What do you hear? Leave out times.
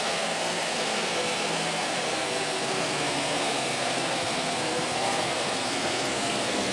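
Toilet paper rewinding machine running with a steady mechanical hum and a few knocks.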